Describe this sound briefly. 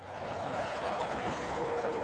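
A road vehicle passing close by.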